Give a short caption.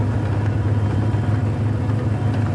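Rice combine harvester's diesel engine running steadily as the machine drives along, a deep drone with a constant whine above it.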